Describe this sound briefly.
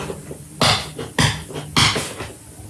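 Cardboard toy box being handled and opened: scattered clicks and rustles of packaging.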